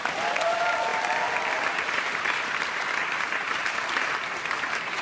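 Audience applauding steadily after a speech ends.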